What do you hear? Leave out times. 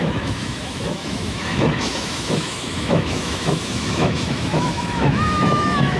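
Steam locomotive pulling away with its train.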